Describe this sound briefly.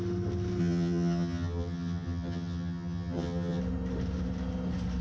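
City bus's engine and drivetrain running under way, heard from inside the passenger cabin.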